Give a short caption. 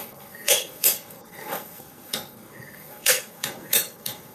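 Steel gears and shafts of a lathe apron gearbox clinking and clicking as they are handled and fitted together by hand.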